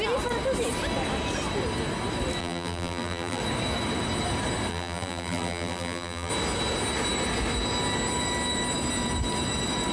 milan train station - walking on platform
milano train station platform